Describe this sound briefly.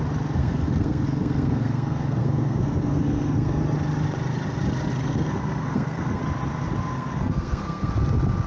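A small vehicle engine runs steadily.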